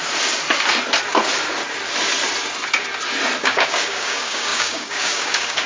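Braided PET wire sheathing rustling as it is bunched and worked along a wire by hand, with a few small clicks and taps.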